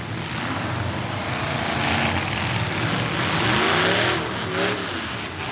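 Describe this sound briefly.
Several demolition derby cars' V8 engines revving hard and rising and falling in pitch, overlapping one another, with several sudden crashes of cars ramming each other.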